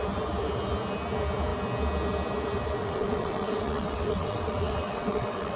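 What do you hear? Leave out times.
Electric hair clippers buzzing steadily as they are run over the head.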